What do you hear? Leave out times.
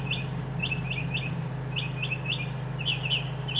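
Northern mockingbird singing: a long run of varied high phrases, each note shape repeated several times in quick succession, over a steady low hum.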